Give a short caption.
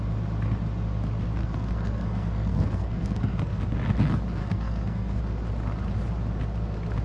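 A steady low hum throughout, with scattered light clicks and rustles as the hooks and fabric of a car seat cover are worked and tucked into the seat.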